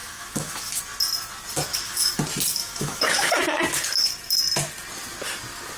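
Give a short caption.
Rhodesian Ridgeback dog play-fighting with a cat.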